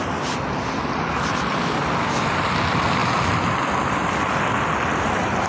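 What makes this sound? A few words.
traffic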